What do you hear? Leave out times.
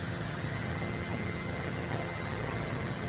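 Steady hum of a New York City subway E train standing at the platform, its air conditioning and electrical equipment running.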